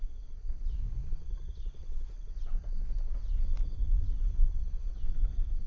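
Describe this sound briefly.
Wind rumbling on the microphone.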